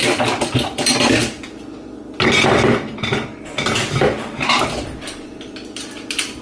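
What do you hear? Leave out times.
Metal kitchen utensils and cutlery clinking and clattering against one another and the drawer as they are laid into a kitchen drawer, in many irregular clinks with short pauses between.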